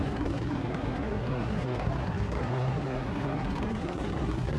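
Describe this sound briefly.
ATV engine running at speed, buried under heavy wind noise on the microphone, loud and steady.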